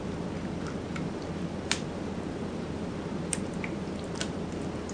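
Metal ladle scooping and spreading thick tomato sauce over lasagna noodles in a glass baking dish: quiet wet squishing with a few faint clicks of the ladle against the glass, over low room noise.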